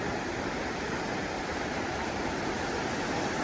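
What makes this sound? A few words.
surf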